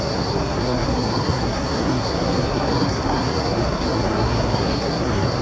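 A cricket chirping, a high pulsing trill repeating about twice a second, over a steady low background rumble.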